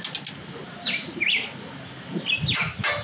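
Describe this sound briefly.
Three quick, sharp clicks from a torque wrench on a bolt being tightened.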